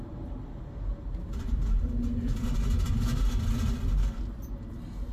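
Minivan road noise heard from inside the cabin while driving: a low engine-and-tyre rumble that swells for a couple of seconds in the middle, with a steady hum.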